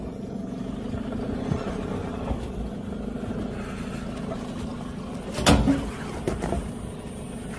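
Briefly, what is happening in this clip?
A vehicle engine idling steadily.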